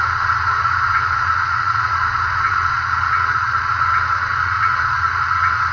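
Howes V4 DCC sound chip in a Hornby Class 56 model locomotive playing the diesel engine at idle through the model's small speaker. It is a steady, thin engine drone with a faint tick repeating about every three-quarters of a second.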